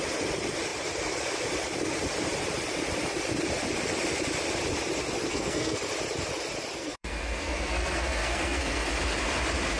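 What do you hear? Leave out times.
Sea surf breaking on a beach, a steady rushing noise.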